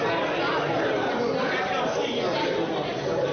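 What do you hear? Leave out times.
Many people talking at once: steady overlapping chatter of a crowd of conversations, with no single voice standing out.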